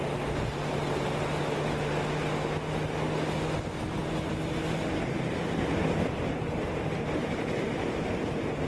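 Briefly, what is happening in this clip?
Honda CBR600RR's inline-four engine at a steady cruise on the highway, under heavy wind noise on the camera microphone.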